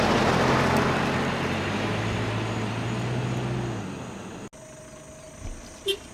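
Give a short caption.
An SUV driving past on an asphalt road.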